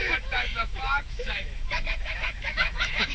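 Several young passengers talking and calling out over one another inside a coach bus, with a loud shrill shout near the end. Underneath runs the steady low rumble of the moving bus.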